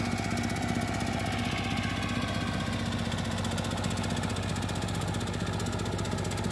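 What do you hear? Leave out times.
Single-cylinder diesel engine of a two-wheel walking tractor running steadily under load while its rotary tiller churns a flooded rice paddy.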